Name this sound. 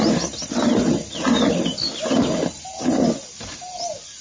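hand milking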